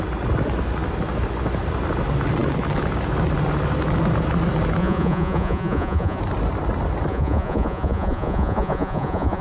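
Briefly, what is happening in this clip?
A car driving along a paved road, heard from inside.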